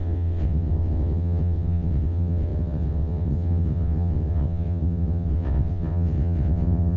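Tram running on its rails, heard from inside behind the driver's cab: a steady low rumble from the running gear, with a few short clicks and rattles about four and a half to six and a half seconds in.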